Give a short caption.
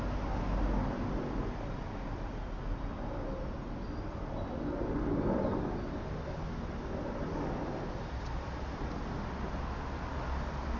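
RAF AgustaWestland Merlin helicopter flying low on final approach.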